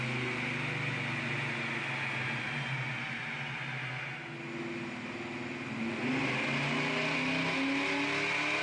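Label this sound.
car engine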